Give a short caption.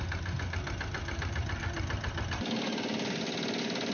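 Kubota walk-behind hand tractor's single-cylinder diesel engine running with a steady, fast knocking chug while it pushes soil and gravel with a front dozer blade.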